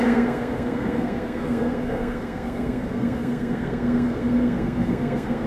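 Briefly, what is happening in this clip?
Seoul Metro Line 5 subway train running between stations.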